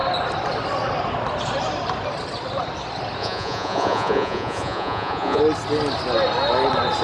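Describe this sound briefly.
Indoor basketball game: basketballs bouncing on the court floor, repeated short high-pitched sneaker squeaks, and a steady background of voices from players and spectators, all echoing in a large sports hall.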